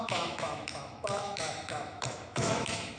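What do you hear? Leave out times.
Dance footwork on a stage floor.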